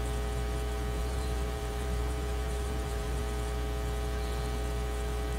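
Steady low electrical hum with a row of faint unchanging tones above it and a constant hiss underneath: mains hum and room tone, with no other sound.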